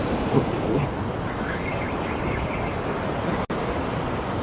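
Surf washing over the rocks, with wind noise on the microphone. The sound drops out for an instant about three and a half seconds in.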